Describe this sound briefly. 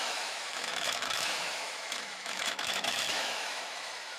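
Corded electric impact wrench hammering in about five short bursts as it loosens the cylinder head bolts of a Copeland K-model compressor. Each burst is a loud rattle, and the sound fades away slowly after it.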